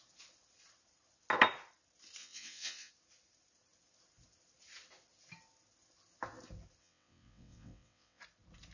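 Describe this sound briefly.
A cooking utensil knocking and scraping against a nonstick wok as chicken pieces in broth are turned, in scattered clinks.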